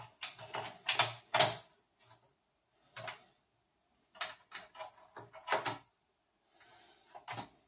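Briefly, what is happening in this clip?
Irregular clicks and clatter of metal and plastic parts being handled and fitted inside an open Sony VAIO desktop computer case.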